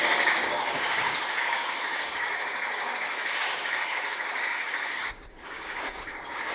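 Marker writing on a whiteboard: a continuous scratching that breaks off briefly about five seconds in, then resumes.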